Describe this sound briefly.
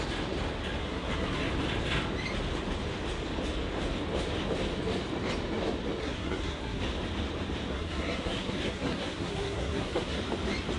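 Freight train cars rolling past on the track.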